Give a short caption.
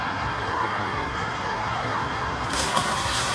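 Hitachi Class 385 electric multiple unit standing at the platform, a steady hum with thin, high steady whines from its onboard equipment.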